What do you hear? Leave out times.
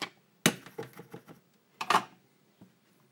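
Clicks and clatter of tools being handled and set down on a workbench after hand soldering, as the soldering iron is lifted away from the board.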